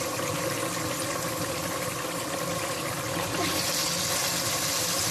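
Onion masala in oil and water bubbling in a clay cooking pot on a gas stove, as a steady watery sizzle. The sizzle grows louder and brighter near the end as raw chicken pieces go into the pot.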